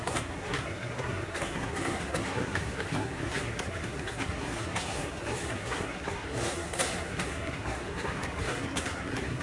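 Freight train of autorack cars rolling past: a steady low rumble of steel wheels on rail with frequent sharp clicks and clacks.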